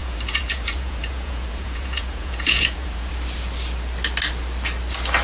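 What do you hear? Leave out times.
Lock-picking tools (tension bar and pick hook) clicking and tapping against an Assa Twin Exclusive pin-tumbler lock as they are set into the keyway. The clicks are short, sharp and irregularly spaced.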